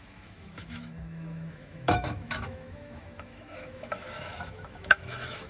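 Kitchen knife working on a wooden cutting board, chopping and scraping, with a loud knock a little before the middle. In the second half, sharp clicks and scraping as the knife pushes sliced sausage off the board into a frying pan.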